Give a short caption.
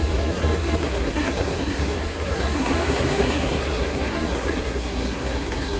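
A freight train of open-top freight cars rolling past at speed, a steady loud noise of steel wheels on the rails.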